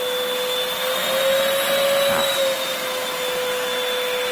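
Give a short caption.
Vacuum cleaner running with its hose nozzle at a puppy's mouth, the suction making a steady tone over a hiss.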